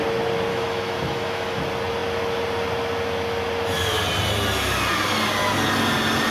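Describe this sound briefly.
Table saw running steadily.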